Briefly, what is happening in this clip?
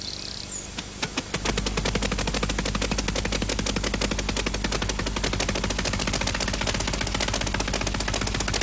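Early propeller aeroplane's piston engine running with a fast, rapid-firing clatter.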